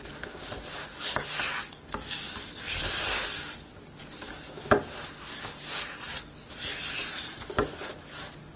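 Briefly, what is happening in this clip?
Silicone spatula mixing granulated sugar into softened butter in a stainless steel bowl: irregular scraping strokes against the bowl.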